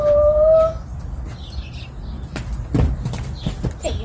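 A child's voice holding a drawn-out vowel fades out about a second in. Then come a few faint clicks and taps, with one sharper knock about three seconds in, over a low steady rumble.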